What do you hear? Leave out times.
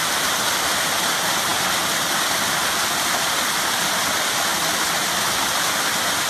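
Small waterfall cascading down a rocky streambed: a steady rush of falling water, bright and hissy with little deep rumble.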